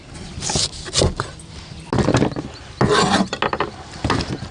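A cleaver chops once through a green tomato onto a wooden chopping board, a single sharp knock about a second in. Then comes scraping, with several small clatters, as the cut slices are carried on the blade and tipped onto a metal tray.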